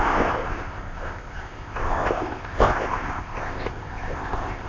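Small waves washing on a pebble beach, a faint, uneven wash that swells now and then.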